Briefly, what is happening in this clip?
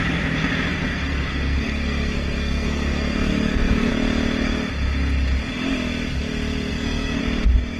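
Dirt bike engine revving up and falling back again and again as it is ridden, with knocks and clatter from the bike over the bumps.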